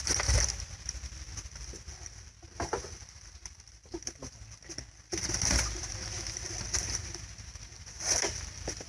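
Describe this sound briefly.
Wet mesh lú (collapsible shrimp trap net) being hauled out of the water and shaken out into a styrofoam box: irregular splashes, rustling net and knocks of the catch spilling in.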